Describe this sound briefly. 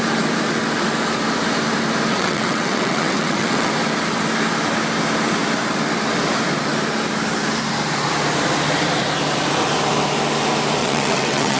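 A Cessna 172SP's four-cylinder Lycoming engine and propeller droning steadily in cruise, heard inside the cabin.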